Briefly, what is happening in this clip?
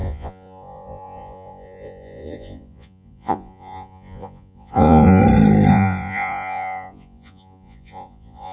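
Close-up eating sounds of cup instant noodles being chewed.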